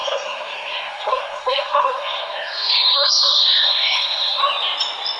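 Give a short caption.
Forest birdsong: many birds chirping and calling together over a steady hiss.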